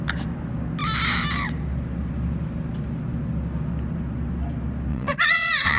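Baby goat bleating twice: a short call about a second in, then a longer, louder, wavering bleat near the end, over a low steady hum.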